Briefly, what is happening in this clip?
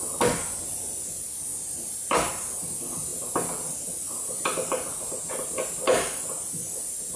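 Irregular metallic clicks and knocks of a hand tool working the bolts on a window regulator channel inside a steel truck door, about ten sharp ticks at uneven spacing.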